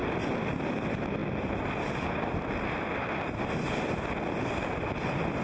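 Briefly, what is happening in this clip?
Strong wind buffeting the microphone over rushing water and waves, a steady loud noise.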